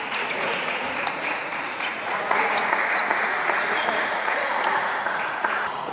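Spectators applauding steadily in an indoor hall as a table tennis game is won, with voices mixed in.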